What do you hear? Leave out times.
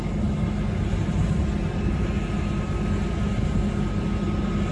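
A John Deere combine harvester running steadily as it harvests wheat: a constant low machine rumble.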